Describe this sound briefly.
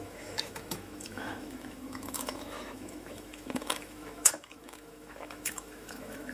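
Close-miked eating of raw fish-sauce-pickled blue swimming crab: wet mouth and sucking sounds as the meat is drawn from the shell, broken by sharp clicks and crunches of shell between the teeth.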